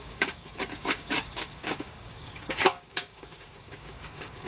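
Light clicks and taps, a few a second, with one louder knock about two and a half seconds in: a steel transmission pan and its bolts being handled and set into place on the transmission case.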